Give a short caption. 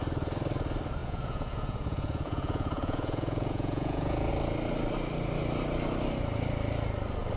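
Royal Enfield Himalayan 450's 452 cc single-cylinder engine running steadily while the bike is ridden over rough off-road ground.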